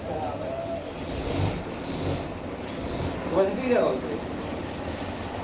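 A steady low rumble runs throughout, with a few faint scraping strokes as a hand rasp roughens a rubber inner tube for a puncture patch. A man's voice comes in briefly about three and a half seconds in.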